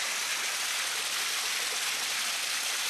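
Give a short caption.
Heavy rain falling steadily, with water spilling over the side of a full plastic rainwater tank.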